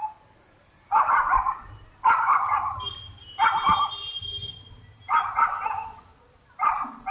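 A dog barking, about seven short barks at uneven intervals.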